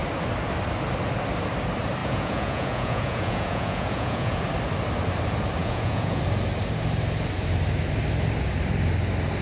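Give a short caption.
Stream water rushing over and between a row of stepping stones, a steady roar of white water.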